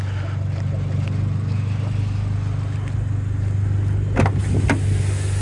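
Abarth 595 Turismo's 1.4-litre turbocharged four-cylinder engine idling with a steady low hum. Two short sharp knocks come about four and a half seconds in.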